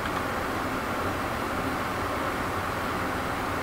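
Steady low hiss from the microphone's noise floor, with faint room tone and no other distinct sound.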